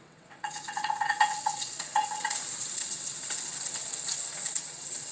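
Chopped garlic going into hot melted butter in a pan and starting to sizzle suddenly about half a second in, with a few clinks and a brief metallic scrape as it goes in, then a steady crackling fry.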